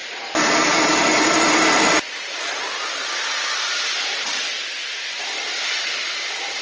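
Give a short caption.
Steady hissing machine noise of a factory hall.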